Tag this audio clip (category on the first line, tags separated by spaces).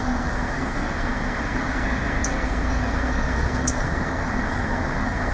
Soundscapes > Nature
alice-holt-forest data-to-sound Dendrophone natural-soundscape raspberry-pi soundscape